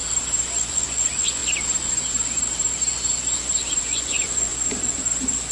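Insects buzzing in one unbroken, high-pitched tone, with short bird chirps scattered over it.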